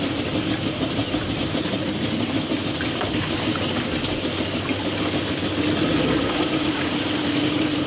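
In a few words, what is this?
boat motor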